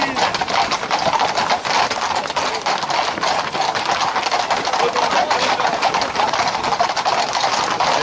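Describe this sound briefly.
Hooves of a tight pack of Camargue horses clattering on asphalt, many strikes overlapping without a break, under the voices of a crowd running alongside.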